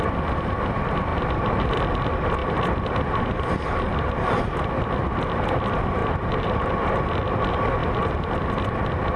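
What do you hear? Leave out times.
Steady rush of wind on the camera microphone with road noise from a road bike rolling along, under a faint steady hum.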